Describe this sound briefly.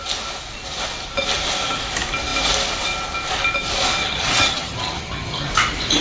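Hands tossing and mixing popped popcorn in a bowl: a dense dry rustling and crackling of the kernels.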